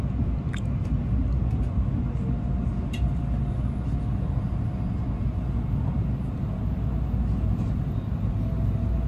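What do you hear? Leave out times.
Shinkansen running at speed, heard from inside the passenger cabin: a steady low rumble with a faint whine.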